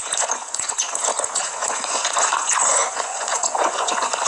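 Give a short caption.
Close-miked wet chewing of saucy food, spicy stir-fried bamboo clams and black bean sauce noodles: a continuous stream of sticky, squelching mouth sounds made of many small clicks.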